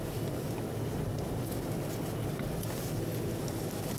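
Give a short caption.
Steady background din of a busy exhibition hall, with a few faint clicks.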